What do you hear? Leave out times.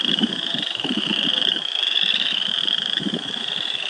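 A chorus of frogs calling.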